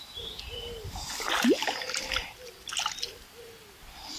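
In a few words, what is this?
fish splashing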